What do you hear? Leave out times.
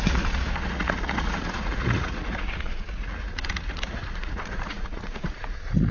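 Mountain bike riding fast down a dirt singletrack: wind rumble over the camera microphone, with tyre and trail noise and the bike rattling over bumps.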